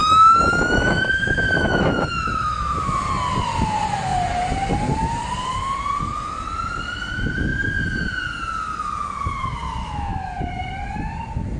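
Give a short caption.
Fire engine siren on a slow wail.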